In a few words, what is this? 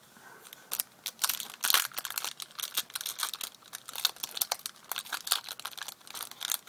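booster pack wrapper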